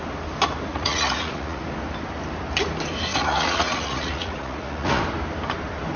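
A perforated metal slotted spoon stirring thin, watery meat curry in a metal pot: liquid sloshing and swishing in a few short strokes, with occasional clinks of the spoon against the pot.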